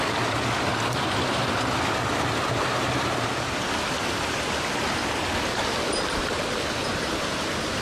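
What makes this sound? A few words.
stream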